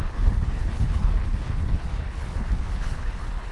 Pikes Peak Greenway Trail, Colorado Springs, CO, USA - Monument Creek on a windy day
Recorded alongside the Eastern side of Monument Creek on a windy day. Used a Zoom H1 recorder. Wind and babbling water can be heard in the soundscape.